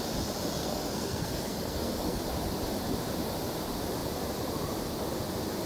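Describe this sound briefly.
Steady rush of water from a creek waterfall.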